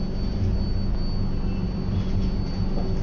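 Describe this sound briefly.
Running noise of a Shatabdi Express passenger coach on the move, heard in the vestibule between coaches: a steady low rumble with a thin, high, constant whine and occasional light clicks and rattles.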